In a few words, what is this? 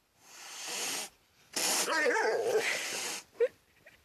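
cat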